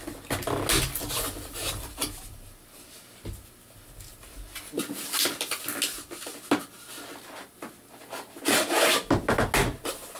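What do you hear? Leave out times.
A cardboard trading-card box and its metal tin being handled on a table: irregular rustling, scraping and small knocks.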